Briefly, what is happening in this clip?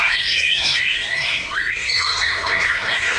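Several caged white-rumped shamas singing at once in competition, a dense chorus of rapid overlapping whistled phrases that never pauses.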